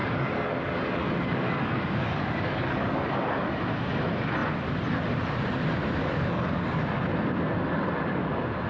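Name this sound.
jet airliner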